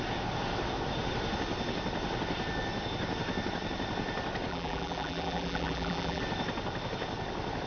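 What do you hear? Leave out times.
Boeing CH-47F Chinook helicopter running steadily, its twin Honeywell T55-GA-714A turboshafts giving a few steady high whining tones over a dense, unchanging mass of engine and rotor noise.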